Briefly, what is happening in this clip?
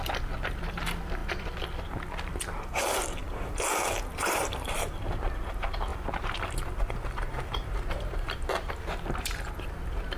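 Close-miked mukbang eating.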